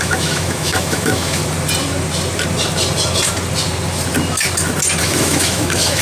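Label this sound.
water heater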